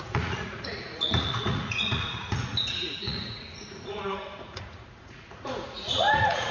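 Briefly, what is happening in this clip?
Basketballs bouncing on a gym's hardwood floor, many sharp bounces in a large hall.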